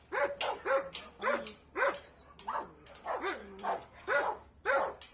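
Dogs barking in a steady, rapid series, about two barks a second: territorial barking at strange dogs that have come to the gate.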